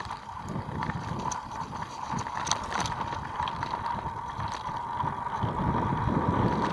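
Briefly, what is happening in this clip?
Bicycle riding along a dirt trail: wind on the microphone and tyre rumble, with scattered knocks and rattles from the bike.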